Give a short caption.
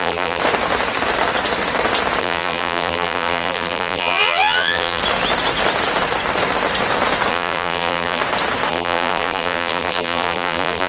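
Steady rain during a thunderstorm.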